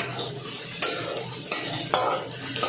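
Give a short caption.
Metal spatula stirring frying onions in an aluminium kadai, scraping and clinking against the pan.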